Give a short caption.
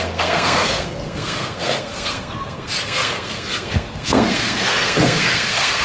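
Steel plastering trowels scraping and rubbing wet cement render across a wall in repeated, irregular rasping strokes.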